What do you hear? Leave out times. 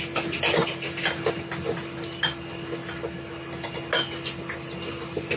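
Metal fork and spoon clinking and scraping on ceramic plates and a bowl during a meal, in scattered light clicks, a few of them louder.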